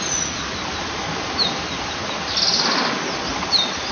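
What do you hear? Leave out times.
Wild birds calling in forest.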